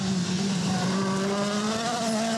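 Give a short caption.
Rally cars' turbocharged four-cylinder engines at full throttle on gravel, the engine note climbing and dropping back with each gear change over a hiss of tyres and thrown gravel.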